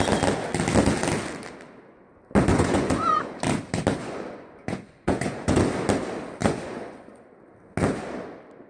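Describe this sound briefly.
Aerial fireworks going off in a dense run of bangs and crackling, with shrill descending whistles in two spells.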